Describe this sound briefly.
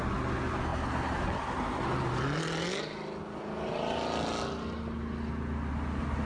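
Steady road and engine noise heard from inside a car cruising on a highway.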